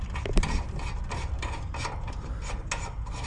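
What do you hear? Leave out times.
Metal clicks and scraping of a wrench working on an outdoor air-conditioner condenser's service-valve fittings, many short ticks and rubs.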